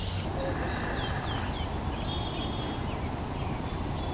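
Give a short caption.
Outdoor ambience with a steady background noise and scattered short chirps and calls of small wild birds. The background shifts abruptly several times.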